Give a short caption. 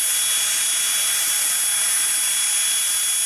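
Loud, steady hiss with a thin high whine through it, in two long stretches that start and stop abruptly, separated by short breaks of complete silence.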